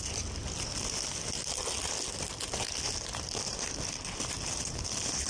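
Dry fallen leaves and twigs rustling and crackling, with many small irregular snaps, as the leaf litter is disturbed.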